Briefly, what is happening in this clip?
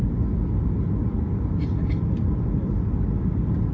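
Steady low rumble of airliner cabin noise during the descent: engine and airflow noise heard from a seat inside the cabin, with a few faint ticks.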